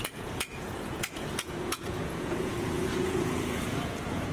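About five sharp knocks of cooking utensils in the first two seconds, over a steady low background hum.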